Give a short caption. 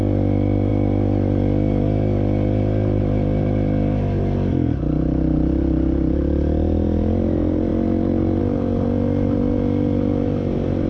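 Off-road riding machine's engine running under load, its pitch rising and falling with the throttle.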